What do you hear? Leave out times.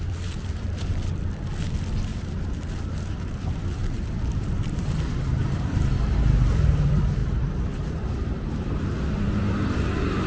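Street traffic rumbling.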